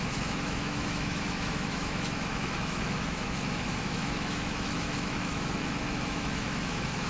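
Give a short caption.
Heavy machinery engine running steadily at a constant speed, with an even hiss over it.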